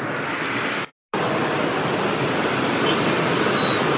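Steady street traffic noise from motorbikes and cars on a busy city road, with a short dropout to silence about a second in.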